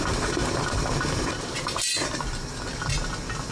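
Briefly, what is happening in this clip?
Covered stainless steel steamer pot on high heat giving light metallic clinks and small rattles.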